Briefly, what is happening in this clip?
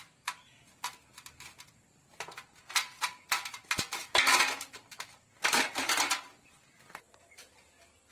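Knife cutting up a whole plucked country chicken in an aluminium basin.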